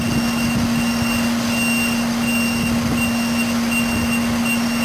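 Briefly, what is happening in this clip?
Heavy-haul transporter carrying a mining shovel, its engine running steadily.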